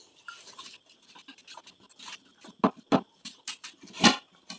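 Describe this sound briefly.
Spoons scooping and scraping the flesh of halved watermelons, with small wet clicks of eating.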